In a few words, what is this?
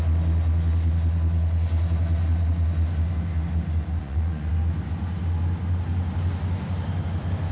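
freight train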